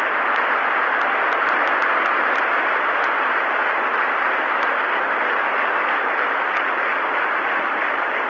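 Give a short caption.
Large stadium crowd cheering.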